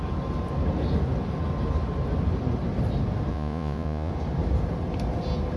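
Odakyu 2000 series electric commuter train running into a station, heard from inside the driver's cab: a steady low rumble of wheels on rails, with a faint whine in the first few seconds and a low steady tone appearing near the end.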